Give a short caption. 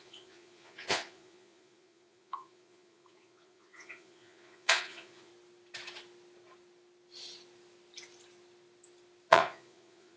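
Scattered kitchen clatter of utensils and dishes, a handful of sharp clicks and knocks.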